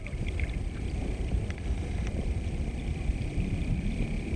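Muffled underwater sound picked up by a camera in a swimming pool: a steady low churning rumble of water, with a faint steady high whine and a few small clicks.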